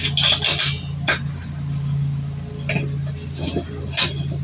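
Allen wrench clicking and ticking against the metal backrest bracket of a gaming chair as bolts are worked in: about six scattered sharp clicks, the loudest just under a second in. A steady low hum runs underneath.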